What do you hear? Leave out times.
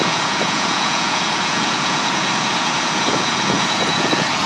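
Heavy diesel engines of a Kenworth T800 semi and a farm tractor running together as a high-dump forage wagon unloads chopped ryegrass into the truck's silage trailer.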